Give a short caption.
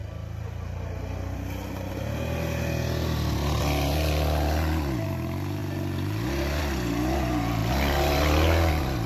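Quad bike engine revving up and down as the ATV spins and turns in loose dirt.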